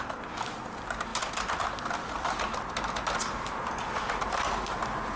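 Typing on a computer keyboard: a run of quick, uneven keystrokes that thins out and stops near the end.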